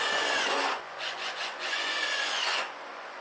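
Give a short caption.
Cordless drill driving screws into a pine-and-plywood box frame.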